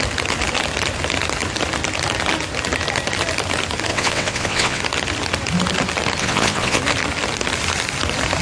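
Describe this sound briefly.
Steady rain falling, with a dense patter of drops.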